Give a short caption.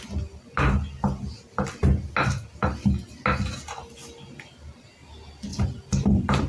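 Wooden spoon beating thick puff puff batter in a glass bowl.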